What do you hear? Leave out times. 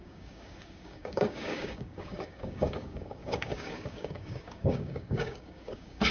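Handling noise of hard plastic: a clear plastic clamshell container and a plastic folding step stool knocked and set down on a tile floor. A string of separate clunks and clatters.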